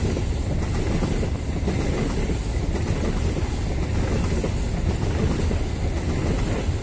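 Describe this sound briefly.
Long loaded Babaranjang coal train of open-top wagons rolling past on the adjacent track. Its wheels make a steady rumble with a regular clickety-clack over the rail joints.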